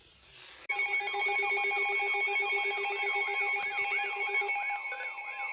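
Several weather alert radios sound their alarms at once, starting abruptly about half a second in: steady beeping tones overlaid with a fast repeating rising chirp, about three chirps a second, signalling an incoming severe weather warning.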